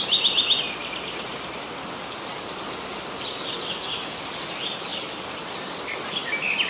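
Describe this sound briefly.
Songbirds singing.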